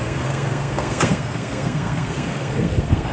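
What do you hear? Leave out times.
Street ambience.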